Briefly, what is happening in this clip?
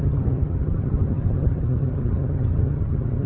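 Steady low rumble of a moving vehicle heard from inside.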